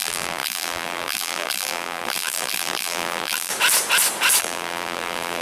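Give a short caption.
Airsoft rifles firing single shots in quick, irregular succession.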